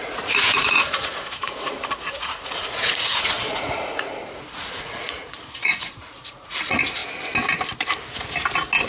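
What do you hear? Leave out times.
Metal clinking, knocking and scraping as the cylinder block of a Stuart P10 engine is worked down over the piston and crankcase studs. The block is catching on something, which the owner thinks is a stud hitting its hole.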